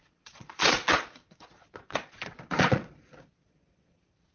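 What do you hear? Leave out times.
Clear plastic organiser bins being handled, knocked and set down on a countertop, with cloths and sponges rustling as they are packed in. The knocks and crinkles come at irregular moments, with a few sharper knocks.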